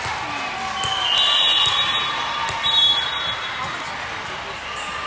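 Indoor volleyball hall ambience: a steady hubbub of voices with scattered ball thuds and brief high sneaker squeaks on the hardwood courts. Near the end a single sharp slap of a volleyball being struck stands out as the loudest sound.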